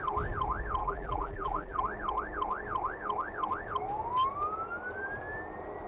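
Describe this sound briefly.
Fire engine's siren, heard from inside the cab.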